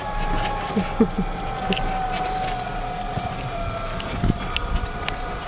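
Golf cart driving over a fairway: a steady motor whine that drifts slowly lower in pitch over a low rumble from the ride, with a few small knocks.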